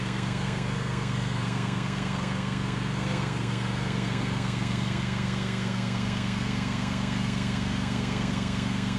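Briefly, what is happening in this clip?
Lawn tractor's 18 HP Tecumseh V-twin engine running at a steady speed while the tractor drives.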